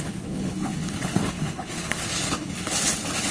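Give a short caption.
Chickens scratching and pecking in dry leaves and grass: soft rustling and scattered small scratches.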